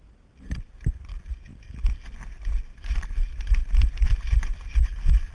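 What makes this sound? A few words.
airsoft gun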